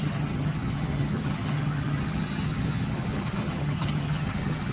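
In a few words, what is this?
bird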